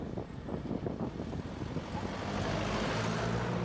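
Road traffic heard from a moving car: a vehicle passing close by, its rush swelling to a peak about three seconds in and then easing, over a steady low engine hum.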